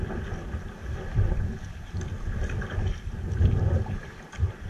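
Wind buffeting the camera microphone in uneven low gusts, with water splashing and lapping around a sea kayak and small drips ticking now and then.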